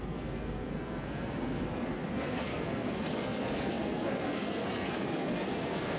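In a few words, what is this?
freight train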